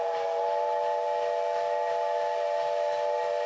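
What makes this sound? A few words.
steam locomotive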